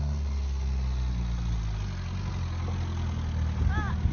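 Car engine running steadily at low revs, with a brief squeak and a few knocks near the end.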